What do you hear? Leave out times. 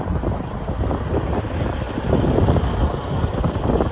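Wind buffeting the microphone in uneven gusts, heaviest in the low end.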